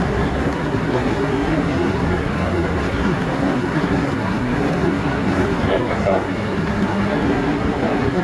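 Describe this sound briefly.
Car driving along a road, heard from inside the cabin: steady engine hum and road noise, with a few short, faint squeaks now and then.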